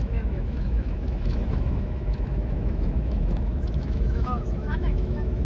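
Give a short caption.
Vehicle driving along a rough sandy desert track: a steady low rumble of engine and tyres that holds at the same level throughout.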